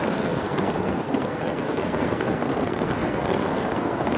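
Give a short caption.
A moving train's running noise heard at an open coach window: a steady rush of wind over the microphone mixed with the rumble of wheels on the track.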